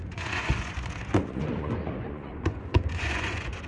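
Fireworks going off: about five sharp bangs, with two spells of hissing crackle, one about half a second in and one about three seconds in.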